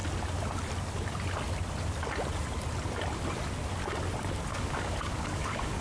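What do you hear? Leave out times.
Choppy water lapping and splashing at the shore in many small, irregular splashes, over a steady low wind rumble on the microphone.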